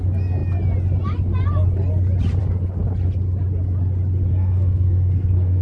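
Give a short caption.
A boat's engine running with a steady low drone, under the chatter of many people's voices.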